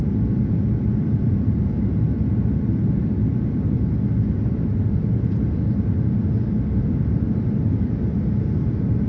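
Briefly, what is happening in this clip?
Cabin noise inside a Boeing 787-9 airliner in flight: a steady low rumble of engines and airflow, with faint constant tones above it.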